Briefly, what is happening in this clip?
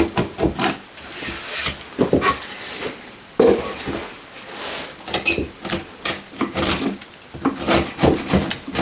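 Wood chisel pushed by hand, paring softwood in short scraping, slicing strokes that come in irregular clusters with brief pauses.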